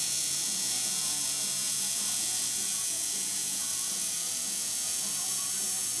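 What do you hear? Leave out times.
Coil tattoo machine buzzing steadily while needling skin.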